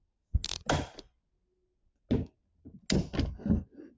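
Sharp clicks and clunks of a Stihl MS 261 chainsaw being handled as its new bar and chain are fitted: two knocks about half a second in, another in the middle, and a quick cluster near the end.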